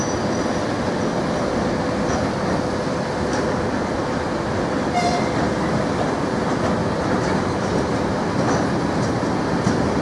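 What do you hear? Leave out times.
Freight train of covered sliding-wall wagons rolling past with a steady rumble of wheels on rail.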